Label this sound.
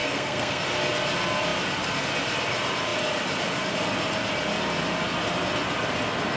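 ship engine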